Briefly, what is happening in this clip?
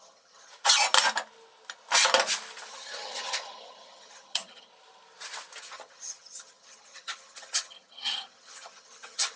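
Steel plates and parts handled on a steel workbench: repeated clanks and knocks as pieces are set down, with metal sliding and scraping against metal.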